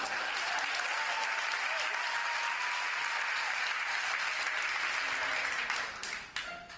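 Theatre audience applauding, thinning to a few last scattered claps and dying away about five and a half seconds in.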